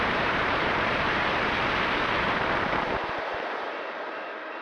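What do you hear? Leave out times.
Onboard sound of a Multiplex FunJet Ultra 2 RC plane in fast flight: its electric pusher motor and propeller under heavy wind rush over the camera.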